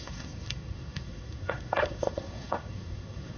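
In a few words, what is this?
reel parts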